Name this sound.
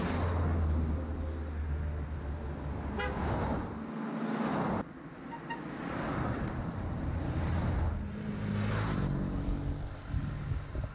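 car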